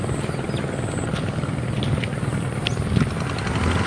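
Small motorcycle engine running steadily while climbing a steep concrete path.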